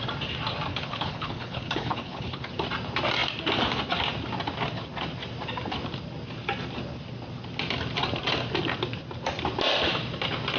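An air-conditioner circuit board being handled and pressed into its plastic housing: irregular clicks, taps and scraping of the board and wires against the plastic. A steady low hum runs underneath.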